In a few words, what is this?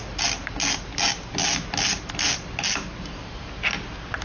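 ratchet wrench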